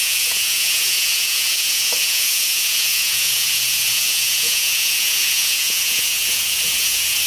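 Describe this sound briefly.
Chicken pieces sautéing in hot oil with ginger, garlic, onion and tomato in a nonstick frying pan: a steady, even sizzle.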